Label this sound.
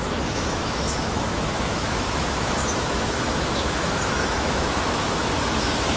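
outdoor ambience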